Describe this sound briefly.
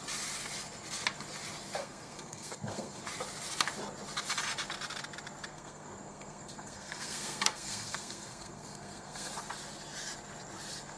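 A sheet of A4 paper being handled and folded on a tabletop: it rustles and slides, and fingers scrape along the crease in irregular strokes. A faint steady hum sits underneath.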